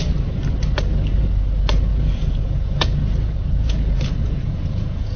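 A machete chopping into the husk of a tender coconut: a series of sharp chops, irregularly spaced about half a second to a second apart, over a steady low rumble.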